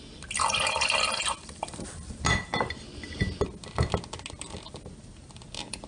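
Water splashing and dripping from a plastic dropper into a glass tumbler for about a second, then a sharp clink against the glass and a few lighter taps.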